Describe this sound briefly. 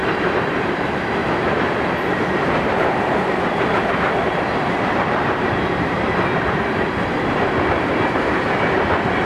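Freight train of black tank cars rolling past, a steady rumble of steel wheels on the rails.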